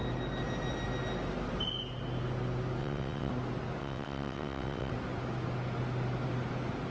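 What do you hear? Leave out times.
Hitachi AT100 electric multiple unit standing at the platform with its doors open: a steady low hum from its on-board equipment.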